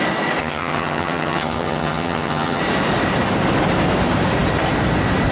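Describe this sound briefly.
Kobelco hydraulic excavators working demolition rubble: engines running under a steady stream of clanks and knocks as buckets scrape and drop broken concrete and scrap, some of it into a dump truck's steel bed.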